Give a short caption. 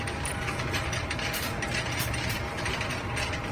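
Electromechanical telephone switching equipment clicking and rattling continuously in a dense, irregular clatter, with a faint steady tone underneath.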